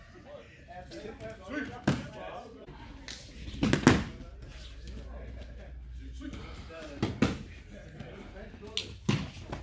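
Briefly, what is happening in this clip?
Thuds and slaps of bodies landing on padded judo mats as partners are swept with de ashi harai and break fall, a scattered series of impacts.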